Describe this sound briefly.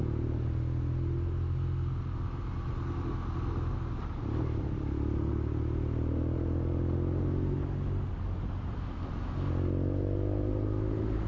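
BMW R nineT's 1170 cc air/oil-cooled boxer twin running on the road, the engine note climbing in pitch several times as the bike accelerates.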